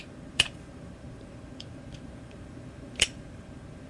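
A few sharp plastic clicks and snaps, with fainter ticks between, from hands working a bolt through a hole in a plastic water-bottle cap. The two loudest clicks come about half a second in and near the end.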